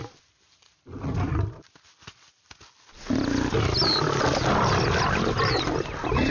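Lions snarling and roaring. A brief snarl comes about a second in, between near-silent gaps, and from about halfway on there is continuous loud snarling and roaring.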